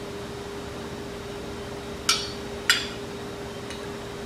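Two light clinks of a straw against a drinking glass, about half a second apart, over a faint steady hum.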